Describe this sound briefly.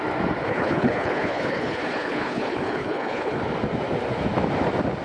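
Jet noise from an Airbus A320-214's CFM56 engines as the airliner rolls out on the runway after landing.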